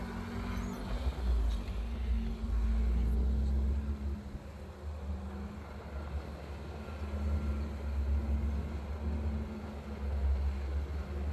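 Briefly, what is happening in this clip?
Off-road vehicle driving on a rough dirt track: its engine runs under load with a heavy low rumble, the engine note rising and falling.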